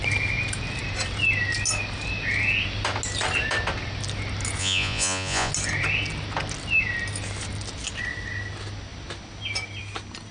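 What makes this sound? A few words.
fork and plate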